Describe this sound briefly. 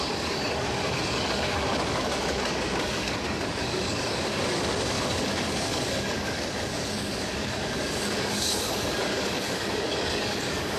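Freight train cars rolling steadily past at track side, wheels rattling and clacking over the rail joints.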